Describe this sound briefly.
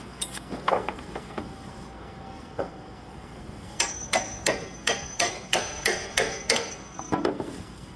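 Hammer blows at an old timber roof-truss joint as the truss is knocked apart.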